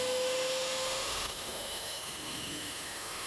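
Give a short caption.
A few sharp clicks.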